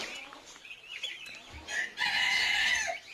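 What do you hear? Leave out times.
A flock of young turkey poults peeping and chirping continually, with high, short calls scattered throughout.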